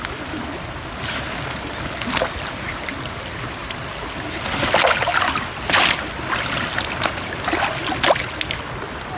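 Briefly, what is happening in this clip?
River water sloshing and splashing around someone wading in the shallows and pulling leafy branches and a bamboo fish trap out of the water, with a few sharper splashes and drips.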